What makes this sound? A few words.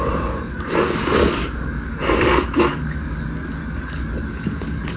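slurping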